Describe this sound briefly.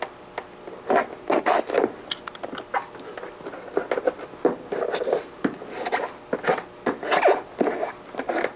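Sheet-metal handling: irregular clicks, snips and scrapes of metal roofing and flashing being cut and worked by hand.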